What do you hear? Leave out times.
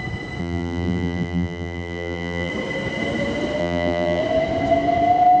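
London Overground electric multiple unit pulling away and accelerating past: its traction motors whine in several tones that rise in pitch, over wheel and rail rumble.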